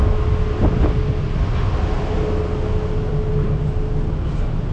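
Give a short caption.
Outdoor traffic ambience: a steady low rumble of vehicles.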